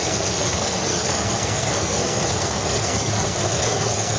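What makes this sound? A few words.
sprint car engines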